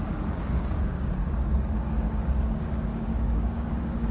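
A motor vehicle on the move: a steady low rumble of engine and road, with a steady hum joining about one and a half seconds in.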